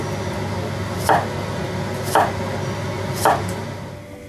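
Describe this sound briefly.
Chef's knife slicing a cucumber on a bamboo cutting board.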